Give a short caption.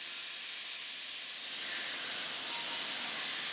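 Plasma torch of a CNC cutting table cutting thin sheet metal: the arc makes a loud, steady hiss, its tone shifting slightly a few times as the torch travels.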